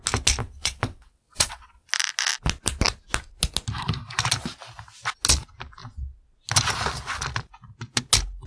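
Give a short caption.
LEGO Technic pins snapping into plastic liftarms.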